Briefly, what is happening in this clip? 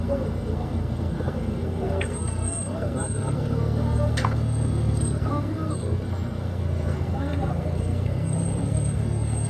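Car engine idling and creeping along in slow traffic, a steady low hum heard from inside the cabin, with faint voices in the background.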